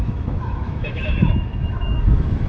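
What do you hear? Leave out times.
Urban street ambience: a steady low rumble of traffic.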